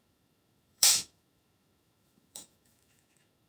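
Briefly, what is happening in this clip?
Hard plastic parts of a StylPro makeup-sponge cleaner being handled.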